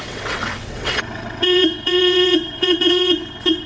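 A vehicle horn honking in a string of short toots, some longer and some quicker, starting about one and a half seconds in: arriving guests honking in greeting.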